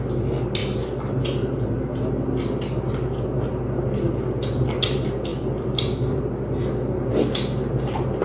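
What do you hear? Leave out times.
Eating sounds: chewing and mouth smacks, many short irregular clicks. A steady low hum runs underneath.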